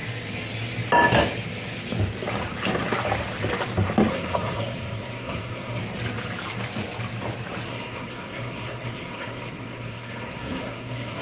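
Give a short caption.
Kitchen work: a steady hiss of running or bubbling liquid under scattered clinks of bowls, pots and utensils.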